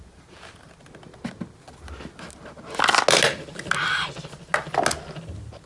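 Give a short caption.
The cardboard box of an Apple Magic Mouse 2 being handled and opened: scattered light taps and rustles.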